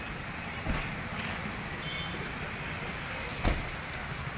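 Street ambience: steady traffic noise with wind buffeting the microphone, and two sharp knocks, one about a second in and a louder one later on.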